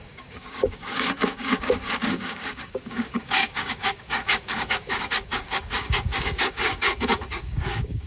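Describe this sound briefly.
Sandpaper rubbing in quick back-and-forth strokes on the wooden side of a ukulele body, along the edge where the back meets the sides.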